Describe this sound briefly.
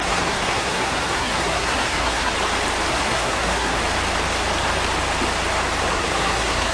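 Shallow river running over rocks and gravel: a steady rushing noise with no breaks.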